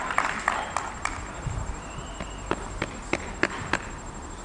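Running footsteps: a string of sharp taps, a loose cluster in the first second and then about three steps a second near the end.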